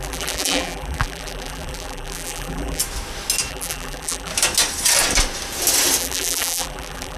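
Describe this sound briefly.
Light clicks and knocks of hand tools and a sheet of steel being handled on a steel welding table.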